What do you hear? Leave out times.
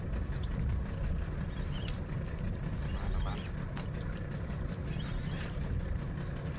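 Steady low rumble and water noise of a small fishing boat at sea, with a few faint clicks.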